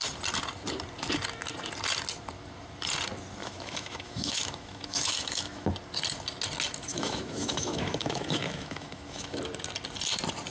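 Hard plastic parts of a Transformers Deluxe Class Ratchet action figure clicking and clacking irregularly as its panels and joints are turned and flipped by hand.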